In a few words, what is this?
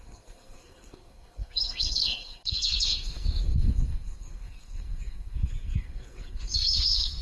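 bird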